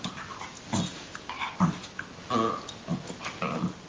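A small terrier waking in its bed, making a string of short snuffling and grunting noises as it rolls and stretches, with one longer pitched whine about two and a half seconds in.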